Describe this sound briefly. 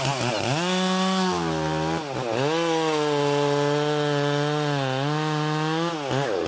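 Two-stroke chainsaw revving up and down in repeated bursts.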